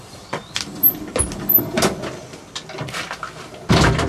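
Scattered light knocks and clicks, then a louder scraping rustle starting about four seconds in.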